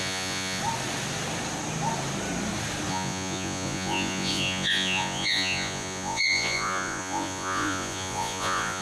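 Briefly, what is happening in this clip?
Outdoor ambience.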